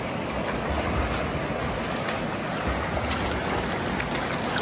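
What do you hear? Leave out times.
Swimmers splashing through front crawl in a pool, a steady wash of water noise from their arm strokes and kicks.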